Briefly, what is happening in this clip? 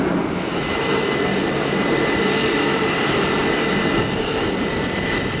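Airbus A320 jet engines running at idle, a steady rushing noise.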